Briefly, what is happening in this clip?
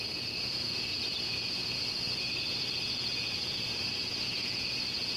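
Steady, high-pitched chorus of night insects such as crickets.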